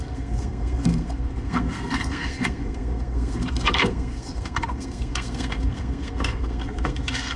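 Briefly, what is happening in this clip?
Gloved hands handling parts inside a Beckett oil burner: scattered small clicks and scrapes of metal parts.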